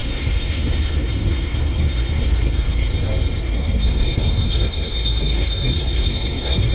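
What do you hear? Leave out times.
Electric bell ringing continuously inside a sealed plastic container, loud again because air has been let back in around it after the vacuum.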